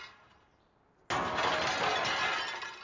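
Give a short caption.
Mirror glass shattering.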